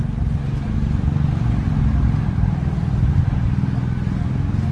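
Steady low rumble with no distinct separate sounds.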